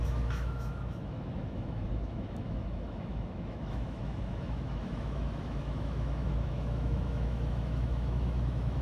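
Semi truck's engine and road noise: a steady low drone.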